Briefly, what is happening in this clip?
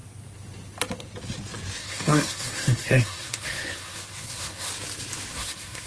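A cloth rubbed over a sheet of card freshly coated with glue stick: a faint scuffing hiss, with a couple of light knocks before it.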